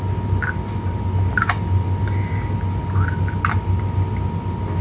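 A few light plastic clicks and taps as small plastic trash-can accessories are handled and fitted onto a Toy Biz Peter Parker action figure. The clearest clicks come about one and a half and three and a half seconds in, over a faint steady hum.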